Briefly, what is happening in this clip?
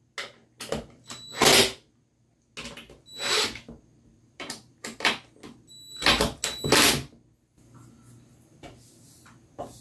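Metal drawer slides and wooden parts of a homemade router duplicator being fitted and worked by hand: a string of sharp clacks and knocks.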